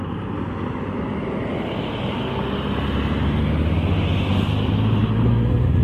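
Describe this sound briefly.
Road traffic passing over a level crossing: cars and a motorcycle driving by, the tyre and engine noise growing steadily louder.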